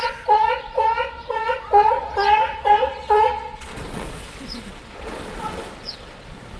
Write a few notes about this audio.
the seal was trying to convince the other seals to play with it and was very disappointed that they wouldn